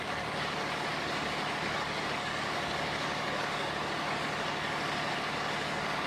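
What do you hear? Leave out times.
Wood-Mizer LT40 Wide hydraulic bandsaw mill running, its engine humming steadily while the band blade cuts through a board.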